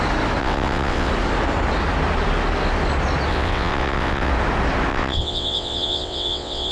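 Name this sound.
train, insects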